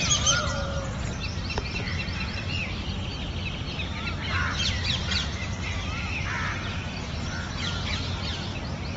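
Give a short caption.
Early-morning birds calling and chirping.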